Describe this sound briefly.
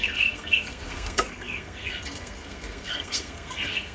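Budgerigars giving short, scattered chirps, mixed with sharp clicks and low rustling as they climb the cage wire and nibble at the offered leaf.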